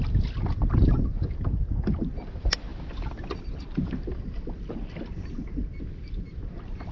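Wind rumbling on the microphone and water moving against a kayak's hull at sea, loudest at the start, with a single sharp click a little under three seconds in.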